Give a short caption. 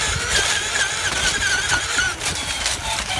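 Radio-controlled car's motor whining high, its pitch sweeping up sharply each time the car speeds up and sinking back between bursts, several times over.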